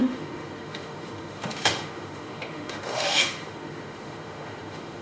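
Metal ladle knocking and scraping against a stainless steel pot while stew is served out of it: one sharp knock about two seconds in, then a longer scrape a little later, over a faint steady hum.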